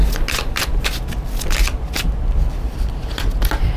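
A tarot deck being shuffled by hand: a run of quick card flicks and riffles, thinning out toward the end.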